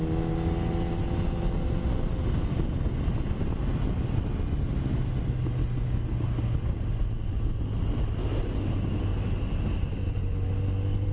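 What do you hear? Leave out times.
Yamaha FZ1's inline-four engine running on the move, its pitch rising and falling several times as the rider opens and closes the throttle.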